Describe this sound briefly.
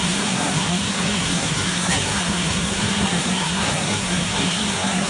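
Cafe room ambience: a steady low hum with faint chatter of voices in the background.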